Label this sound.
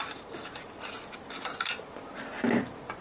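light bulb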